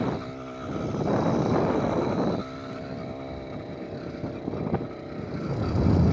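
Wind rushing over a phone microphone on a moving bicycle, with rumbling and handling noise, in two loud gusts about a second in and again near the end. A steady droning tone runs beneath.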